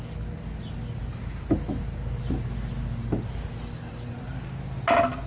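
A few sharp knocks over a steady low hum, with one much louder knock about four and a half seconds in.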